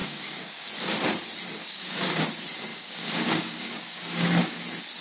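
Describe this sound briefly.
Large 1933 Burmeister & Wain diesel engine turning over: a steady hiss.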